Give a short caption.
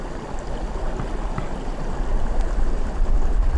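Stream water running steadily.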